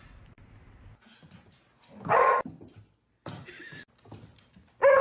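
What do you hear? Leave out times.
A dog barking.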